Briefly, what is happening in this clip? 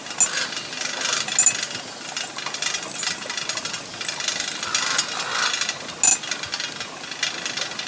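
Magnetic spinning tops under glass jars and the small solar-powered DC motor driving them.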